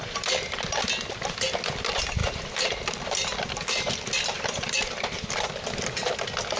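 Footsteps of a crowd walking on a dry dirt path, mixed with the clinking of carried gear: an irregular, continuous clatter of many small clicks and knocks.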